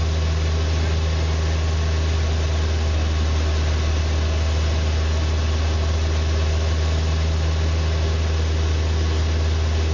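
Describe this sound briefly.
Single-engine floatplane's piston engine and propeller running steadily in cruise flight, a constant low drone heard from inside the cockpit.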